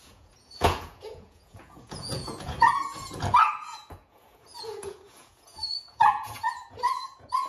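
A dog giving short, high yips and whines, with a run of quick yips about two or three a second in the second half; a single sharp knock about a second in.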